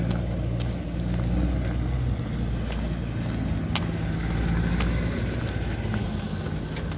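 A motor vehicle engine running steadily at low revs, a constant low hum with a few faint clicks over it.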